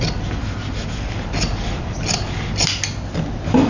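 Fabric shears snipping through draping fabric on a dress form, a few separate cuts at uneven intervals, followed by a louder thump near the end.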